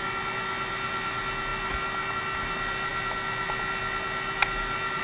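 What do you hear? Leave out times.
Huanyang water-cooled CNC spindle running with a steady high whine.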